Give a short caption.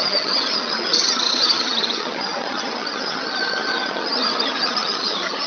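Many small birds chirping and twittering in a morning chorus over steady background noise from the town.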